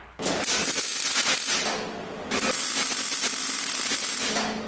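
Welder crackling in two runs with a short pause between them, tack-welding a stainless exhaust tip onto the car's exhaust pipe. A steady hum takes over near the end.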